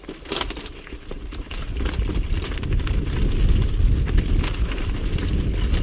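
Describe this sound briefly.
Mountain bike running fast down a rocky trail: tyres crunching over loose stones, with the bike rattling and clicking over the bumps. A low rumble on the microphone swells louder a few times.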